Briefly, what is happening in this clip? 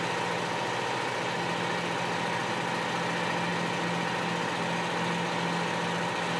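The 6V92 Detroit two-stroke V6 diesel of a 1979 Kenworth W900 dump truck running while it drives the hydraulics that raise the dump bed.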